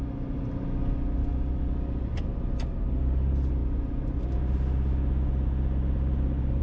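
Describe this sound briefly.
A car driving: a steady low rumble of tyres and engine.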